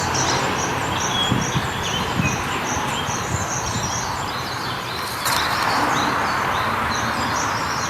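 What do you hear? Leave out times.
Small wild birds singing, a high chirping phrase repeated over and over, over quiet outdoor background noise.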